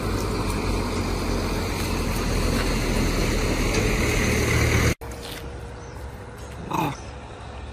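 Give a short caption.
Road traffic.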